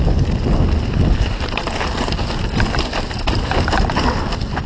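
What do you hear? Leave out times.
Canyon Strive enduro mountain bike rattling down a rocky trail: tyres on loose stones and leaves, with many quick clicks and knocks from the bike, and wind buffeting the microphone.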